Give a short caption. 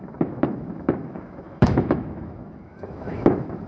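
Aerial fireworks display: shells bursting in a quick, irregular string of sharp bangs and crackles, with rumbling echo between them.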